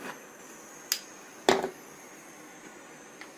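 A small butane pen torch burning with a steady faint hiss. Two sharp clicks come about a second and a half and one and a half seconds in, the second one louder.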